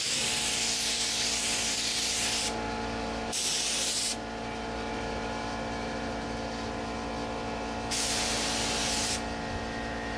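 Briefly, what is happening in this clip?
Compressed-air paint spray gun hissing as it sprays paint onto a motorcycle fairing panel, cutting off briefly several times between passes as the trigger is released.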